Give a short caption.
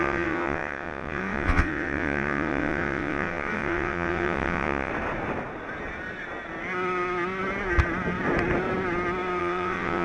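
Single-cylinder 50 cc two-stroke engine of a Jawa Pionýr-based race moped at high revs, heard from on board; its pitch holds steady on the straights and several times drops and climbs again as the throttle is closed and reopened for the corners. A couple of sharp knocks are heard along the way.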